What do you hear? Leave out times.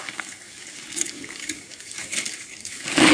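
Split carrizo cane strips rustling, scraping and clicking against each other as they are woven into a basket, with the plastic sack under the basket crinkling. Scattered light ticks.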